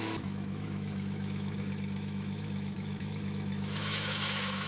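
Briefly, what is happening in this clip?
Drift car's engine revs up and is held at a steady raised speed while the car stands on jack stands with its driven rear wheel off the ground.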